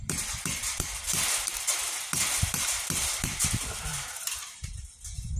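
Hammer drill with a masonry bit boring into a concrete block wall, a dense grinding rattle. The drilling stops about three-quarters of the way through, leaving a few low knocks.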